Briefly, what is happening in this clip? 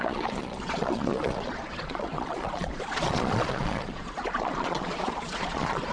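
Double-bladed paddle dipping and pulling through calm water as a sit-on-top fishing kayak is paddled.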